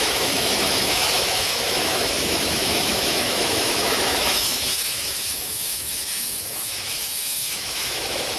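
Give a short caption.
High-pressure spray wand of a self-serve car wash jetting water onto a car's roof: a steady hiss of water spray that changes in tone now and then as the jet moves.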